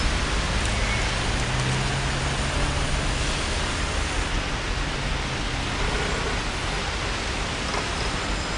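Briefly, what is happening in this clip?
Steady city-street traffic noise from cars driving past.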